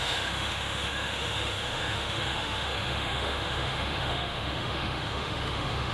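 Massey Ferguson tractor's diesel engine running steadily under load as it works a rotavator through a flooded, muddy paddy field.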